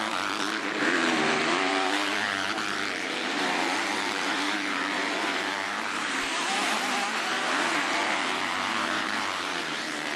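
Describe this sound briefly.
Several MX2 motocross bikes racing on a dirt track, their engines revving up and down over and over as riders accelerate and back off past the camera.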